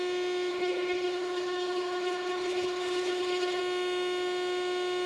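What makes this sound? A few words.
electric motor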